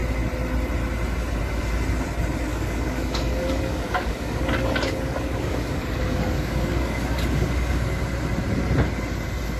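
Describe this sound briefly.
Kobelco SK200 excavator's diesel engine running steadily under load, with a steady hydraulic whine and a few metallic clanks as the machine works.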